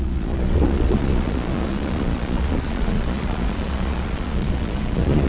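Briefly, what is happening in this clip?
Rain falling in a thunderstorm, with thunder rumbling low underneath.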